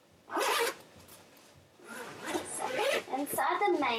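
A zipper on a quilted fabric backpack's front pocket pulled open in one quick stroke about half a second in, followed by more zipping and handling of the bag.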